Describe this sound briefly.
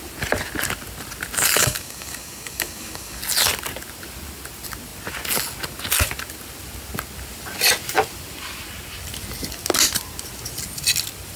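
Thin plastic heart mould crinkling and clicking as soft clay hearts are pressed and peeled out of it: scattered sharp crackles.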